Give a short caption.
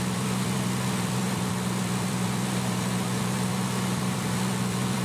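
Steady drone of an aircraft engine in flight.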